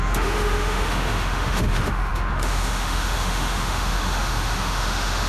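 Electric panoramic sunroof of a 2007 BMW X5 closing: the roof motor runs steadily, with a single sharp clunk about one and a half seconds in, over a steady low hum.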